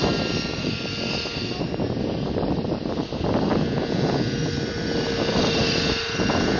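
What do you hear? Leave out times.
Synergy N5 nitro RC helicopter in flight, its engine and rotor head holding a steady pitch that wavers now and then, with the head speed running low so the engine bogs under load.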